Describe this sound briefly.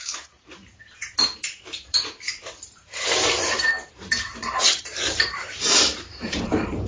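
People eating a meal: spoons and chopsticks click against ceramic bowls, with slurping and chewing noises in between.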